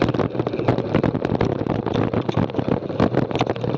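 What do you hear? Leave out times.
Mountain bike descending a rough dirt track at speed: wind buffets the camera microphone over the crunch of tyres on loose gravel, with constant rattling knocks as the bike jolts over bumps.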